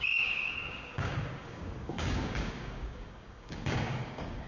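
A referee's whistle blows once, short and high, then a futnet ball is kicked back and forth and bounces on the wooden hall floor: several sharp thuds about a second apart, each ringing on briefly in the hall.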